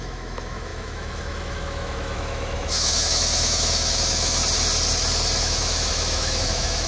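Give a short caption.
1990 Chevrolet S10's four-cylinder engine running steadily at low revs as the truck rolls past.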